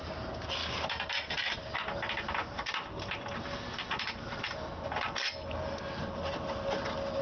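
Bolt hardware being handled: a 13 mm bolt and washer clinking and rattling against metal as they are set by hand into the strut bar, in quick clusters of small clicks, with a faint steady hum underneath.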